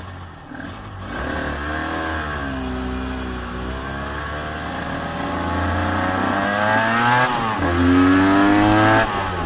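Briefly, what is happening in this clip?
Two-stroke 250 cc V-twin of a 1993 Suzuki RGV250 (VJ22), fitted with TYGA parts, VHM cylinder heads and re-jetted carburettors.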